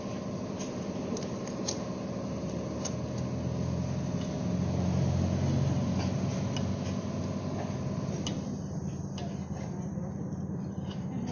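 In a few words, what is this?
exhaust work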